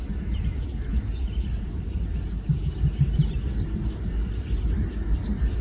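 Birds chirping over a steady low rumble.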